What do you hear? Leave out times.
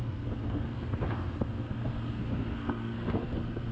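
Pull-started gasoline outboard motor running steadily under way, a low even drone, with wind buffeting the microphone.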